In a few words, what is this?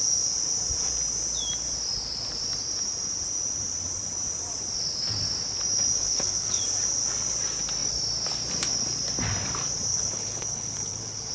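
insects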